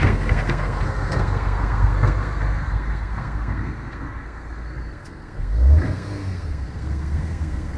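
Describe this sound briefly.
Road traffic passing through a street junction: cars and a light flatbed truck drive by one after another, engine and tyre noise on asphalt rising and fading as each passes.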